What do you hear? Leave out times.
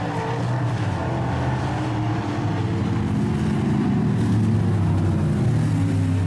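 Several dirt modified race cars' engines running hard together on the track, their overlapping engine notes wavering up and down in pitch.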